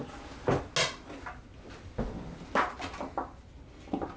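A few light knocks and taps of jewelry display stands being handled, set down and picked up, the sharpest about a second in.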